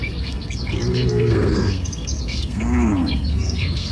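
Cattle mooing: a low, drawn-out moo about a second in, then a shorter call that rises and falls in pitch about three seconds in. Small birds chirp throughout.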